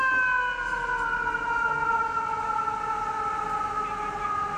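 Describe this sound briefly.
Emergency vehicle siren sounding one long tone that slowly falls in pitch.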